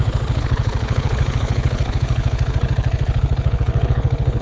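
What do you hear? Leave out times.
KTM Duke motorcycle engine running with a steady low pulse as the bike rolls along.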